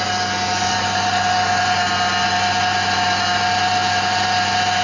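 Old Buick's engine idling steadily after a cold start: a constant hum with a steady whine on top.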